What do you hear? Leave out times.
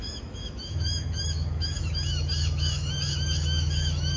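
Birds calling outdoors, many short repeated chirps overlapping over a low rumble.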